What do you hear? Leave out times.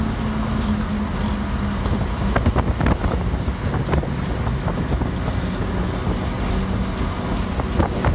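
BMW M2 Competition's twin-turbo straight-six under load on track, its note climbing slowly through several pulls and dropping back between them, under heavy wind and road noise.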